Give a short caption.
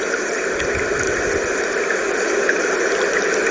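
Flowing river water.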